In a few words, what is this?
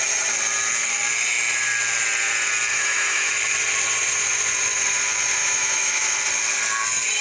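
power tool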